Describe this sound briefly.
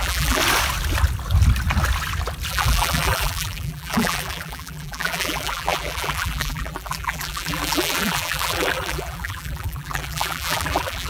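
Shallow muddy water sloshing and splashing as bare feet wade through it and hands grope along the bottom, the splashes coming and going irregularly.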